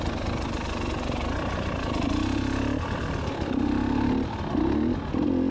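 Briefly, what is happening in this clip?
KTM 300 XC-W dirt bike's two-stroke single-cylinder engine running under way, the throttle opened and closed again and again so the engine note rises in short bursts and drops back between them.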